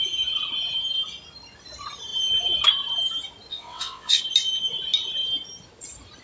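Heavy metal lathe at work: a high-pitched metallic squeal comes and goes in stretches of about a second, with several sharp metal clinks near the middle.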